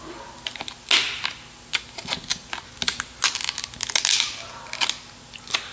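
Kitchen shears cutting through the shell of a boiled king crab leg: a series of sharp snips and crackles as the shell gives way.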